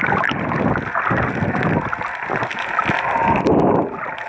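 Seawater sloshing and gurgling, muffled as heard from a camera in an underwater housing just below the surface, in irregular surges with a louder swell about three and a half seconds in.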